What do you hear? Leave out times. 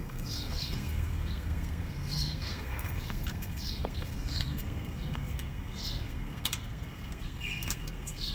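Cats chewing dry kibble from a plate: an irregular scatter of small crisp crunching clicks. Short bird chirps come through in the background.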